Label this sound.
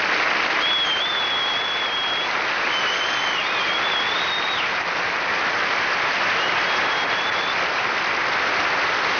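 audience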